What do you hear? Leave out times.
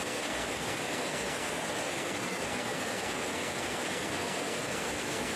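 Heavy rain pouring down and splashing on a flooded road and pavement: a dense, steady hiss with no let-up.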